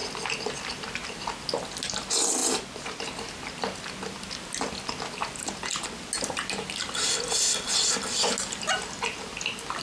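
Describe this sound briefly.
Close-up eating sounds: a metal fork clinking and scraping against a glass bowl while noodles are lifted from a wet, spicy broth, with slurping and chewing in between.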